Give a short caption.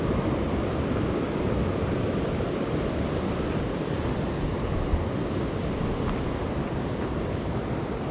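Steady wash of ocean surf mixed with wind buffeting the microphone.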